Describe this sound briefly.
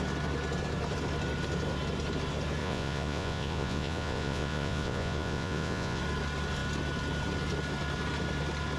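Kubota BX23S compact tractor's three-cylinder diesel running steadily under load as it pulls a land plane through gravel.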